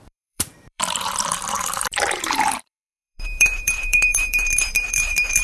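Hot water poured into a ceramic mug, then a teaspoon stirring the tea, clinking quickly against the mug so it rings.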